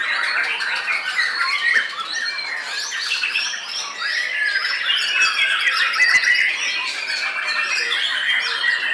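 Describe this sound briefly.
Caged white-rumped shamas singing loudly at once, an unbroken, overlapping stream of whistled phrases, pitch glides and rapid trills.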